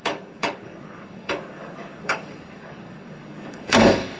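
A Volkswagen Thing's door being shut: one loud thud about four seconds in, after a few light knocks.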